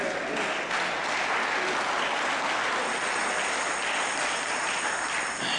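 Congregation applauding, a faint steady clapping.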